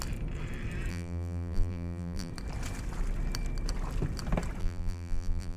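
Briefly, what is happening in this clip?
Steady wind rumble on the microphone over water noise on a small open boat, with a faint steady high-pitched tone and a few light knocks from handling the fishing rod.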